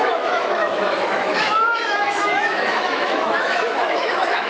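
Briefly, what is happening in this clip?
Crowd of children and adults chattering, many voices overlapping in a steady hubbub.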